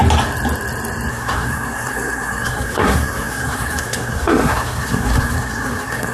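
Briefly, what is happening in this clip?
Pot of macaroni and vegetable soup simmering faintly, with a few short knocks of a ladle against the pot as it is stirred.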